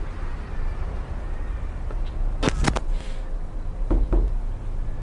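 A steady low rumble with a few sharp knocks, a pair about three seconds in and another pair just after four seconds.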